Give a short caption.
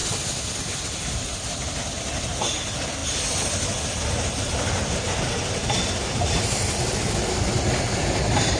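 Soviet L-class steam locomotive moving slowly.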